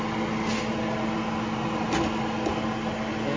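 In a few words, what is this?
appliance motor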